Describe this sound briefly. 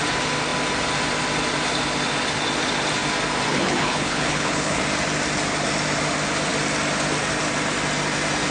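Steady hum and hiss of running aquarium equipment, such as filter pumps and aeration.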